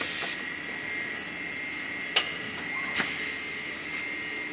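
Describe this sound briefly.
Plastic thermoforming machine running through its forming cycle: a steady mechanical hum with a thin high whine.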